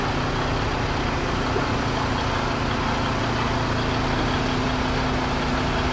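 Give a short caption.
Heavy truck running with steady road and tyre noise.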